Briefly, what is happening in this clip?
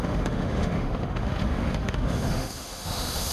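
A vehicle driving, heard as a loud low rumble.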